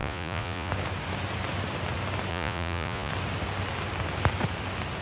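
Steady hiss of an old film soundtrack between scenes, with a few faint clicks about four and a half seconds in.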